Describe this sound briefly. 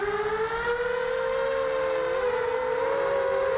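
Four brushless motors and three-blade propellers of a 250-size FPV quadcopter spinning up, heard from the camera mounted on the quad.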